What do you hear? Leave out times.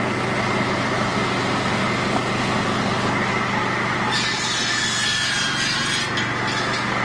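Sawmill board edger running with a steady mechanical hum.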